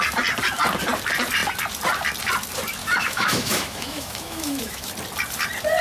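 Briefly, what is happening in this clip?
A flock of ducks and chickens pecking dried fly larvae off a concrete path: many quick, sharp clicks of bills and beaks striking the ground.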